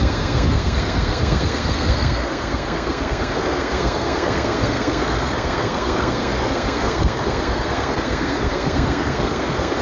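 Steady rush of running water from a shallow, muddy stream, with a low rumble that eases about two seconds in.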